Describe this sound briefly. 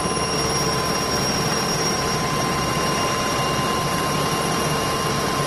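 Helicopter turbine engines running: a steady high whine over a rushing engine and rotor noise. Its level and pitch mix change abruptly a few times.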